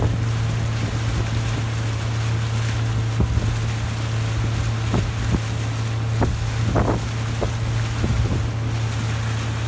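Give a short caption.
Motorboat engine running steadily at towing speed, a constant low drone under the rush of wind and wake. Wind buffets the microphone, with frequent short gusts.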